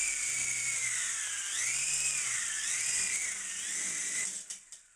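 Small electric RC helicopter flying: a high motor whine and rotor hum whose pitch rises and falls as the throttle changes. It cuts out about four and a half seconds in, with a couple of knocks.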